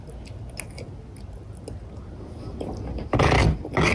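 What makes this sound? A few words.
spoon scraping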